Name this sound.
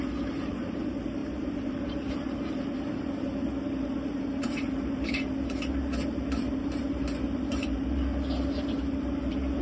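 spoon and pot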